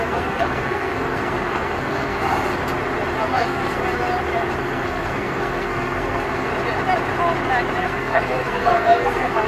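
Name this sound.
engine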